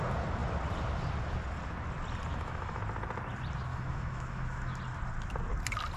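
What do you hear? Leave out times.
Water lapping and gurgling against a bass boat's hull over a steady low rumble.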